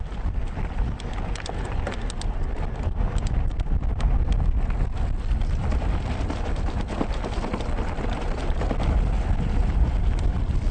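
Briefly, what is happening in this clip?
A mountain bike rolling over a rough gravel track, with tyres crunching and a dense run of rattling clicks from the bike. A constant low rumble of wind buffets the microphone.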